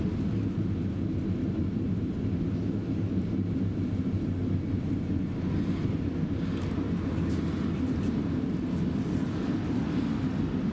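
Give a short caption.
Steady low running rumble of a city public-transport vehicle heard from inside the cabin as it travels.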